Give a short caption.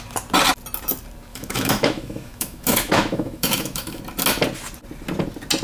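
Steel strap hinges and bolts being handled on a wooden worktable.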